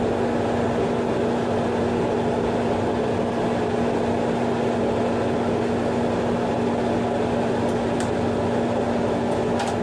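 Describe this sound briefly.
Steady mechanical hum of a kitchen fan, with a constant low tone, over an omelette cooking in a frying pan.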